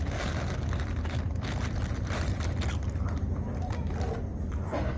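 Food wrapping crinkling and crackling as it is handled, thick in the first few seconds and thinning out later, over a steady low rumble.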